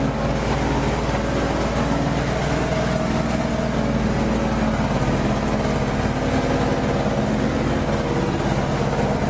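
Engine of a Soviet military all-terrain truck running under load, heard from inside the cab as it drives up a rough dirt track; a loud steady drone whose note shifts about halfway through.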